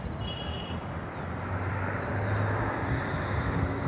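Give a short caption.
Outdoor city ambience: a steady hum of distant traffic, with birds chirping throughout in many short, downward-sweeping calls.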